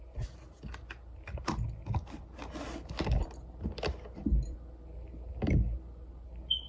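Long acrylic fingernails clicking and tapping together in an irregular series of sharp clicks, with a brief high chirp near the end.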